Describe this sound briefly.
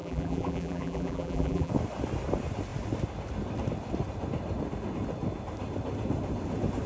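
Vintage electric tram of the Sóller tramway with its open wooden cars running along street track, heard from aboard: a steady low rumble with frequent clicks and clatter of the wheels over the rails.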